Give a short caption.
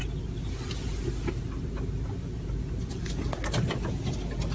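Steady low rumble of a car, heard from inside the cabin, with scattered short, sharp sounds over it.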